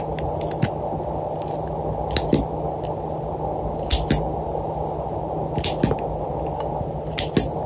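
Plastic wand-applicator tube and its screw cap handled by hand: sharp clicks in pairs, five pairs in all, about every one and a half to two seconds, over a steady low hiss.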